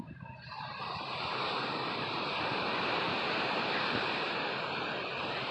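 Steady rushing noise of ocean surf and wind, setting in suddenly about a second in and holding level.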